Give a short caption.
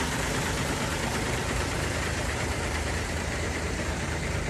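A truck engine idling steadily, with voices in the background.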